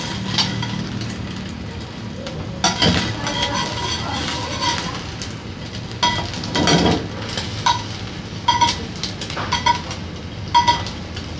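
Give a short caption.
A metal spoon scraping and knocking against a ceramic-coated frying pan as egg is pushed and folded into an omelette. Under it the egg sizzles faintly in the hot pan.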